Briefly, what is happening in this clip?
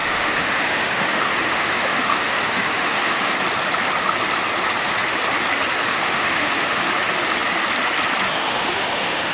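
Mountain stream spilling down a small tiered slab waterfall over rock into a pool: a steady, even rush of running water.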